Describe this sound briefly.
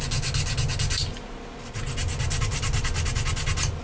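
A small metal file rubs rapidly back and forth against a tiny 3D-printed plastic part, sanding down its inside.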